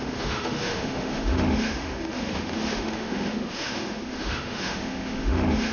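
Experimental film soundtrack of rhythmic scraping and rubbing strokes, roughly one or two a second, with a deep thud twice, about four seconds apart.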